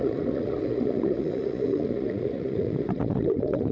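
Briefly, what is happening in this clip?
Scuba divers' regulators breathing underwater, exhaled bubbles rising: a steady muffled rush with frequent small crackles, as heard through an underwater camera.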